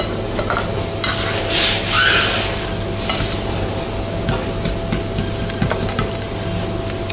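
Small clicks and taps of hands handling raw sausages on a ceramic plate, with a brief rustle about two seconds in, over a faint steady hum.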